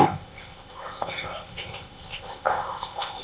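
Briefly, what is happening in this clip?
Eating sounds at close range: several people chewing and smacking their lips on fried fish balls, with scattered short clicks and taps of forks, over a faint steady high whine.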